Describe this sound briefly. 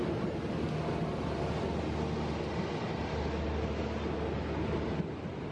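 Passenger train coaches passing close by: a loud, steady rumble of steel wheels on the rails.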